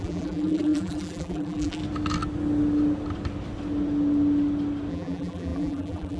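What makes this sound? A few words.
engine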